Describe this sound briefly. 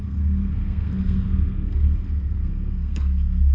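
Wind buffeting the microphone as a steady low rumble.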